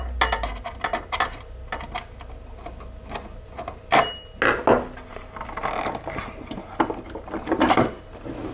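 Scattered light clicks and taps of a Lionel U36C's plastic locomotive shell and small parts being handled as the shell is worked off the chassis.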